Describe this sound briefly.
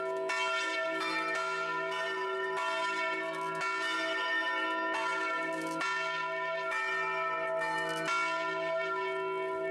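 Several large bronze church bells swinging and ringing together at close range in the belfry. The clapper strikes come thick and overlapping, over a steady hum of sustained bell tones.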